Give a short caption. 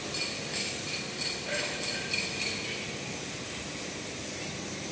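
Steady hum of workshop machinery with clusters of light metallic clinks and taps.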